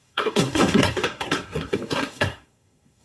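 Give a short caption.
Clatter and scraping of the Thermomix's stainless steel mixing bowl as it is emptied of chopped spinach with a spatula and set back on the machine. It comes as a few separate knocks and scrapes.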